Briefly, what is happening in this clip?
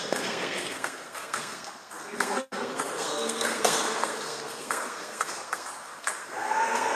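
Table tennis rally: the ball clicking sharply and irregularly off the bats and the table, with voices in the hall behind.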